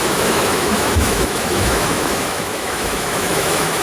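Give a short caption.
Open-ocean water rushing and splashing along the hulls of a sailing catamaran under way, with steady wind.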